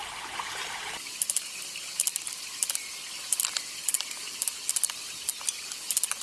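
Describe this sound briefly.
Hand tools working a green bamboo tube: a knife blade tapped along the bamboo with a wooden stick to split it, giving a string of light, irregular taps and cracks. The background changes abruptly a few times.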